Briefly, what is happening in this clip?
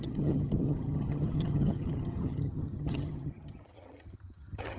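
Mountain e-bike riding fast down a dirt trail.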